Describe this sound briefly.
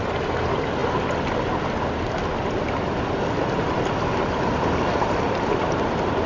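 Flowing river water, a steady rushing and burbling with no voices.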